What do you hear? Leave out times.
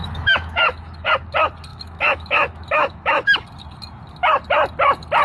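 Beagles giving tongue on a rabbit track.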